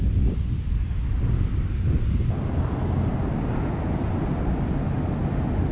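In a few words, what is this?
wind and surf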